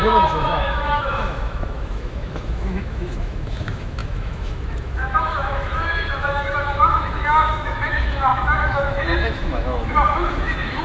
konversationen wartender taxifahrer an kölns touristenmeile dom - zufalls aufnahmen an wechselnden tagen
soundmap nrw: social ambiences/ listen to the people - in & outdoor nearfield recordings